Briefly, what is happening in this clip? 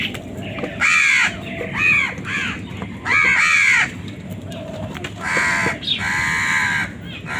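Several house crows cawing over and over, short harsh caws coming in quick runs and overlapping from different birds, as they compete for food.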